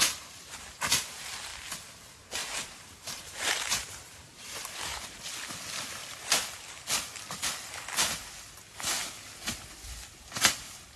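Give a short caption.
Machetes chopping and slashing through weeds and brush.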